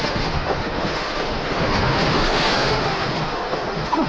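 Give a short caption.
River rapids rushing and splashing past a kayak hull, with paddle splashes and wind buffeting the microphone.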